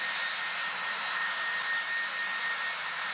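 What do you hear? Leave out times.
Boeing 757's twin jet engines running at low power as it taxis: a steady high whine over an even rushing noise.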